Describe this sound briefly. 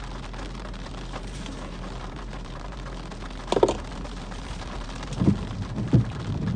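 Rain beginning on a car, heard from inside.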